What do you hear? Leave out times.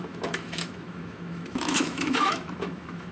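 Scattered small clicks and taps of flat flex cables being worked out of their connectors inside an Epson L3110 printer.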